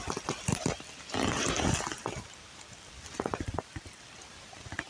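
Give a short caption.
Close handling noise: irregular clicks, taps and short bursts of rustling as hands work the fishing rod, line and hook.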